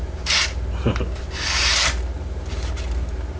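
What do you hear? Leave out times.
Steel blade of a Spyderco Sub-Hilt Vallotton copy folding knife slicing through a sheet of printer paper in four strokes, the third the longest, as a sharpness test. The reviewer judges this blade could be sharper.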